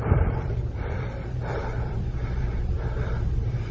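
A man breathing hard and fast close to the microphone, a regular puff about every 0.7 s, over a steady low rumble.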